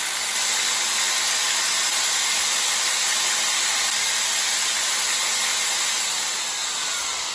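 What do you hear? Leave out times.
Corded electric drill clamped in a wooden jig as a makeshift lathe, running steadily while a wooden wheel spins in its chuck.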